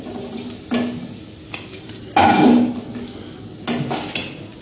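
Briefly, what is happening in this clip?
Spatula scraping and knocking against a nonstick kadai and a bowl as fried cashews and raisins are scooped out of the ghee.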